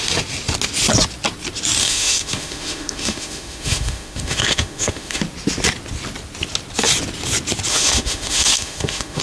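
Palm leaf strips rustling, creaking and clicking as they are handled and worked through the weave, layer by layer. The loudest is a sharp crack about a second in.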